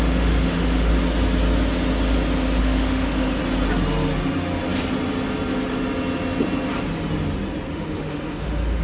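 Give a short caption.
Volvo FE 320 truck's diesel engine running steadily while it powers the HIAB loader crane's hydraulics as the crane's grab swings back over the truck.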